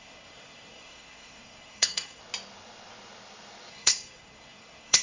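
Metal spoon clinking against a ceramic plate: a quick group of three sharp clinks about one and a half seconds in, then single clinks about three and a half seconds in, about four and a half seconds in and at the very end.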